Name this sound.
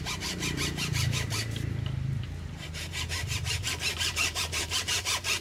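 saw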